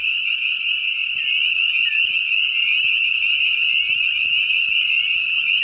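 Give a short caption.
Dense chorus of spring peepers, a steady high peeping.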